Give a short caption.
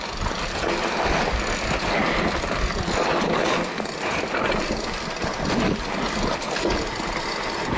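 Mountain bike rolling downhill over loose gravel and rocks: tyres crunching on stones and the bike rattling over bumps.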